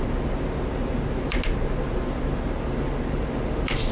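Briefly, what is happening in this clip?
Typing on a KBDfans 60% custom keyboard with Krytox-lubed Tecsee Neapolitan Ice Cream tactile switches (POM stems) and pudding keycaps.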